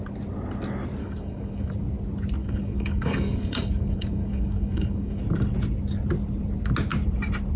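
Scattered small plastic clicks and taps as a capacitor is swapped in a component tester's ZIF socket and clamped in, the sharpest clicks about three and a half and six and a half seconds in. A faint steady hum runs underneath.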